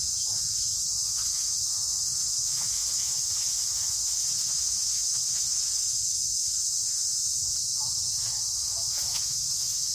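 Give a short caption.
Insect chorus: a steady, unbroken high-pitched drone, with faint short chirps from other animals scattered through it.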